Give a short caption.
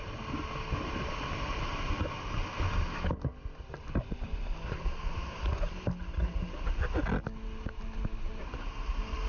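Loud, steady rush of white water pouring down a spring-fed cascade, heard from right inside the falling water and spray.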